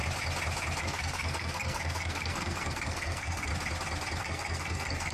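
Fishing boat's engine running at a steady idle, a low, even, rhythmic throb.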